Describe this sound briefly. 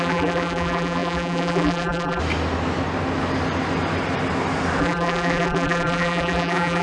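Diesel engines and hydraulics of a CAT and a Doosan excavator working, a steady machine noise.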